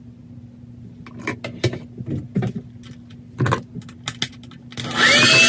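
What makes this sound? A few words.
hair dryer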